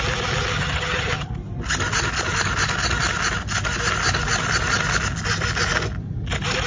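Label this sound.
starter box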